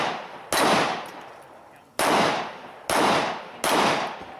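Pistol shots fired on a practical-shooting course: six sharp shots at uneven spacing, with a longer pause after the second, each followed by a long echo.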